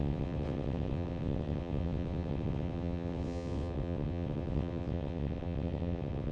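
Steady road and engine noise inside the cabin of a 2021 Chevrolet Suburban Z71 cruising on a paved road, with its 5.3-litre L84 V8 running under the tyre noise. A brief hiss comes about three seconds in.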